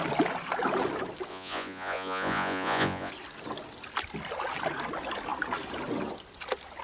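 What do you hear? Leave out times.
Water lapping and splashing, with irregular small splashes.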